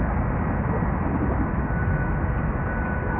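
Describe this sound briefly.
Steady low rumble of distant road traffic.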